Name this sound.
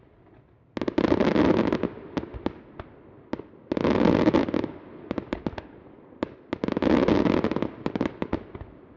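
fireworks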